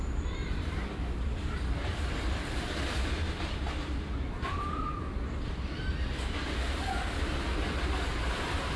cologne, sued, kyllstrasse, züge und kindergarten - koeln, sued, kyllstrasse, züge und kindergarten 02
zugverkehr auf bahngleisen für güterverkehr und ICE betrieb nahe kindergarten, morgens
soundmap nrw: